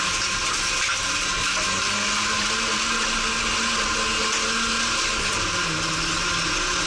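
Race car engine heard from inside the cockpit, running hard under load on a dirt track, with a loud steady rush of tyre and gravel noise. The engine note drops about five seconds in, then climbs again.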